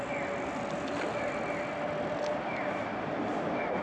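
Steady street traffic noise as an Okayama Electric Tramway 7200-series tram approaches along the road. A short, high, falling chirp repeats about once a second.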